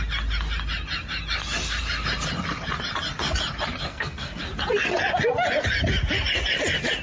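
A person laughing in quick, repeated snickers, turning into louder, lower laughs about four and a half seconds in.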